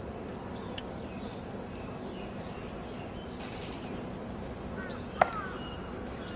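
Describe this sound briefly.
Open-air ambience with birds chirping.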